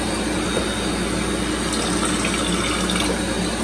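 Cold purified water streaming steadily from a water-dispenser spout into a glass carafe as it fills, with a steady low hum underneath.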